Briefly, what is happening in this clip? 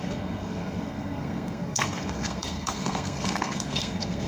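Plastic packaging being handled: a clear plastic bag and tub crinkle and give off a few sharp clicks and taps.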